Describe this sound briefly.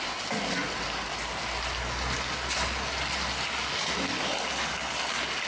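Mushrooms and their soaking liquid cooking in a cast-iron skillet over a wood-fired rocket stove, with a faint steady sizzle, stirred with a wooden spatula. There are occasional scrapes and knocks of the spatula against the pan.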